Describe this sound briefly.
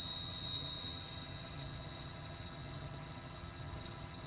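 Steady high-pitched electrical whine on the Cessna 182's intercom audio, over a low drone from the engine.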